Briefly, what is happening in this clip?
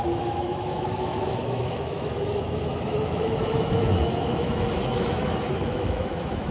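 Nagoya Municipal Subway N3000-series train accelerating away from an underground platform.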